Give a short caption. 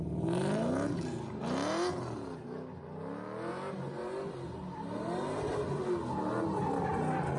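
A drift car spinning donuts on asphalt: its engine revs rise and fall over and over as the throttle is worked, while the rear tyres screech and smoke.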